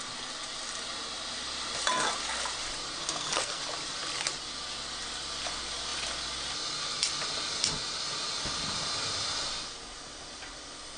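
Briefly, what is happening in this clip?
Kitchen work sounds.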